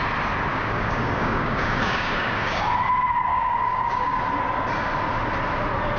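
Ice hockey game play: a steady scraping hiss of skates on the ice, with sharp clicks of sticks and puck now and then. About two and a half seconds in, a single steady tone comes in and holds for two to three seconds.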